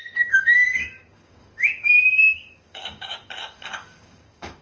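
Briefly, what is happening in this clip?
African grey parrot calls: quick runs of short rising whistles, a few long falling whistles, rapid rattling calls, and lower squawks.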